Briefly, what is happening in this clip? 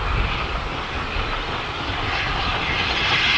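Caledonian Railway 439 Class 0-4-4T steam tank locomotive with two coaches running past on the line.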